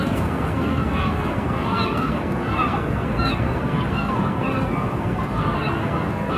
The songs of the seagulls during their evening congregation over the Royal Pavilion. The occasional rattle that can be heard to the left comes from the leaves of a nearby palm tree.
The City of Brighton and Hove, UK, 31 March 2015, ~19:00